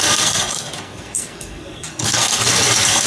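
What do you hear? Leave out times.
Sewing machine stitching through fabric in two runs.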